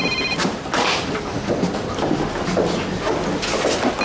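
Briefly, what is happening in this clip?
Mobile phone ringing.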